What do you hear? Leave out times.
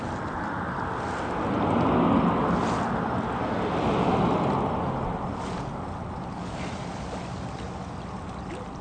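Shoreline ambience: a steady rush of wind and water at the bay's edge.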